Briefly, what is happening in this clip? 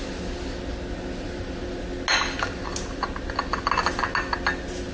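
Dishes and cutlery being handled, clinking.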